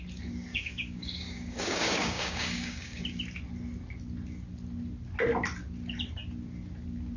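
Muscovy ducklings peeping in short, high chirps as they paddle in a shallow tub of water. A burst of splashing about one and a half seconds in is the loudest sound, and a brief sharp sound comes a little past halfway.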